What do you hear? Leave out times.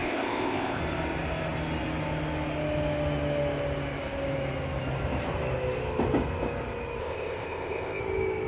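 Seibu 2000 series field-chopper-controlled electric train heard from inside the passenger car, running with a motor and gear whine that falls steadily in pitch as it slows.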